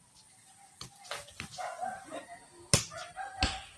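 Volleyball being struck by hands and forearms in play: a few quiet, sharp slaps, the sharpest about three seconds in.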